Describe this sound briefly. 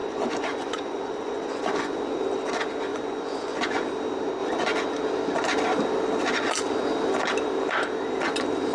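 Kitchen knife chopping on a cutting board.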